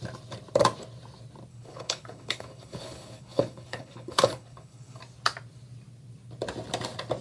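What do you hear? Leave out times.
Makeup items and a makeup bag being handled: scattered small clicks, taps and rustles.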